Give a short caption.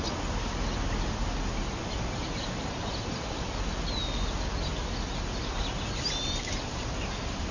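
Small songbirds chirping, with short call notes scattered throughout, over a steady outdoor background hiss.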